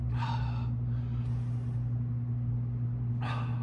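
A man breathes out hard twice, once shortly after the start and again near the end, after downing a shot of chili-pepper vodka. A steady low electrical hum runs underneath.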